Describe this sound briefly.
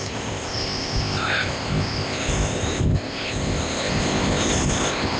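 Loud rushing whitewater of a steep river rapid, heard close up from a kayak, with irregular surges of splashing.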